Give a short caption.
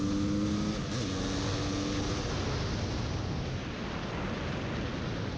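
Gas Gas EC300 supermoto's single-cylinder engine pulling hard through the gears: its pitch climbs, drops at each upshift and climbs again, several times over.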